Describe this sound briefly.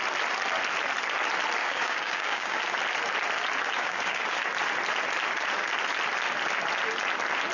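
A large crowd applauding steadily, with dense clapping throughout.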